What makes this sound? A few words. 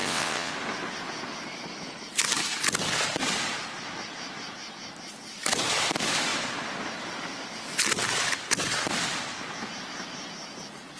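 fireworks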